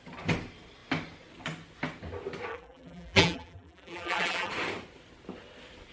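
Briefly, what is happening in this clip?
Household handling noises: a few rustles and scattered knocks and clicks.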